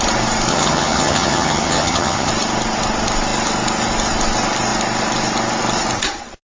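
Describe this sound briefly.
Film projector running.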